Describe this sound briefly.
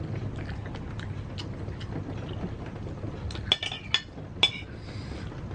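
Eating sounds of a mouthful of instant noodles.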